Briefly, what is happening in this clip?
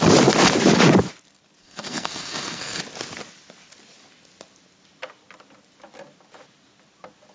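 Handling noise.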